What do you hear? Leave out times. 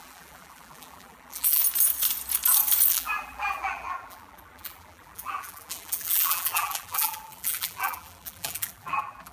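A dog barking in repeated short bursts behind a door, with keys jangling and a lock and door handle clicking as the door is opened.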